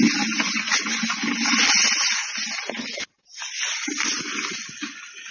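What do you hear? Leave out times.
Hands pushing through rice stalks and digging in muddy water at a crab hole: rustling of the plants with splashing and squelching of mud and water.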